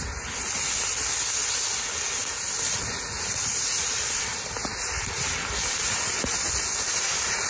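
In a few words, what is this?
frying meat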